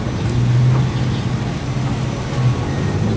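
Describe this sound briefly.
Vehicle engines idling: a steady low rumble that swells louder a few times.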